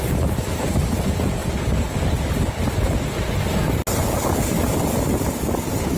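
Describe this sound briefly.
Steam locomotive whistle.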